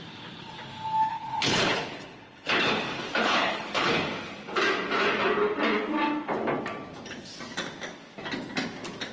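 Green-and-yellow combine's fold-down metal access ladder being swung down: a brief squeak, then a loud metal clank. It is followed by a run of irregular metal knocks and bangs as the machine's steps and panels are worked.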